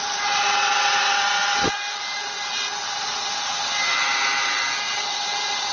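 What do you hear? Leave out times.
Router with a dovetail bit running at full speed, cutting through-dovetail tails in exotic hardwood along a dovetail jig.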